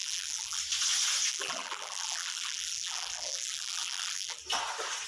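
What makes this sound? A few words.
water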